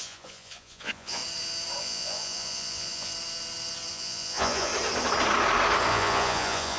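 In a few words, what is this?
diesel engine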